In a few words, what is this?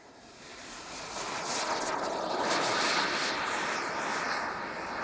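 model jet engine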